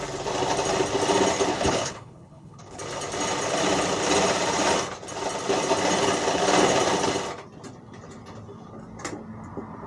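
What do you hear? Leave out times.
Sewing machine stitching a seam that joins a kurta panel, running in two spells.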